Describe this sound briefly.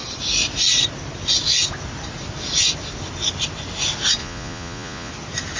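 A flat hand scraper rasping across the face of a dried clay-rendered block in repeated uneven strokes, smoothing and shaving the surface.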